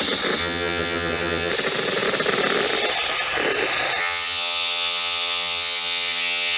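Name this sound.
spray can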